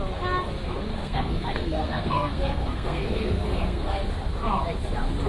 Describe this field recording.
From the station platform, Went export